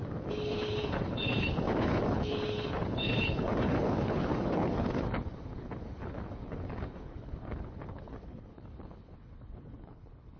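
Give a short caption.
Wind buffeting the microphone of a camera on a moving scooter.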